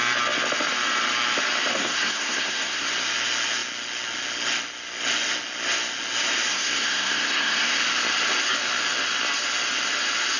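Freshly restored RCA AR-77 tube shortwave receiver giving out loud static and hiss from its speaker as the dial is tuned between stations, the noise dipping briefly a few times partway through.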